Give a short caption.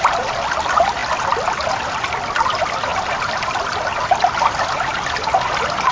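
Stream water trickling and babbling steadily.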